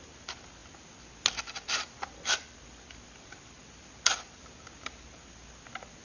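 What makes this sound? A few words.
screwdriver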